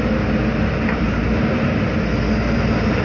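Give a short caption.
JCB 3DX backhoe loader's diesel engine running steadily under digging load as the backhoe arm works, with a few short knocks scattered through.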